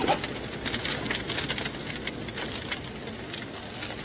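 Fire crackling under a cauldron, with faint, irregular small pops and snaps.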